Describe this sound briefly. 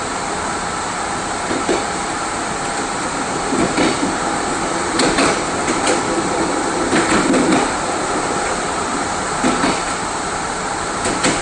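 Rear passenger coach of a locomotive-hauled Mugunghwa train running on jointed track, heard from inside the coach: a steady running rumble and hum.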